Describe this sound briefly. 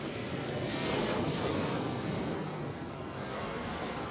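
Sea surf.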